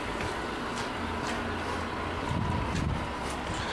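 Steady outdoor background noise with a low, even hum that settles in about a second in, and a few soft low bumps between two and a half and three seconds in.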